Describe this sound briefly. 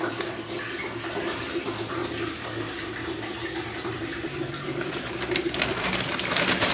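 Washing machine with soapy water churning and sloshing in its tub over a steady motor hum.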